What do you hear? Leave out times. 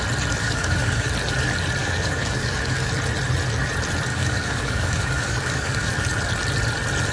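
Pinakbet simmering in a pan of shrimp-paste sauce: a steady watery hiss and sputter, with a faint steady high hum underneath.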